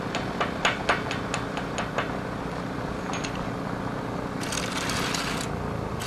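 An engine running steadily, with a quick, irregular run of sharp taps in the first two seconds, two more near the middle, and about a second of hissing noise around five seconds in.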